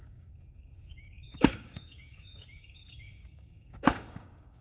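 Splitting axe striking a firewood round twice, about two and a half seconds apart: two sharp cracks of the blade biting into the wood.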